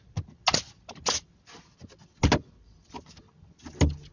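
Pneumatic pin nailer firing pins into wood: several sharp shots, each with a short hiss of air.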